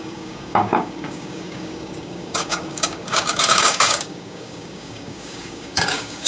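Kitchenware clatter in a stainless steel saucepan of sugar and water: two sharp knocks about half a second in, a run of clinking and scraping around the middle, and a metal spoon clinking against the pan near the end as the syrup mixture is stirred.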